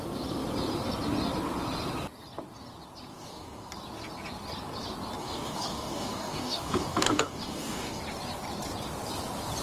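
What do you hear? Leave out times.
Chopsticks and spoons stirring cold noodle soup in stainless steel bowls.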